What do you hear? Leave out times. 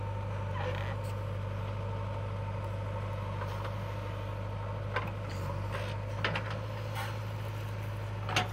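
JCB 3DX backhoe loader's diesel engine running steadily while the backhoe arm digs soil, with a few sharp knocks from the bucket and arm.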